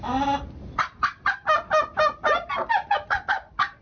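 Domestic turkey gobbling: a short opening call, then a rapid run of about a dozen quick notes at about four to five a second.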